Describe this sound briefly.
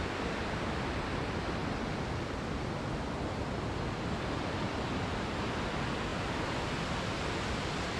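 Loud, steady rush of a fast-flowing burn tumbling over rocks and waterfalls in white water.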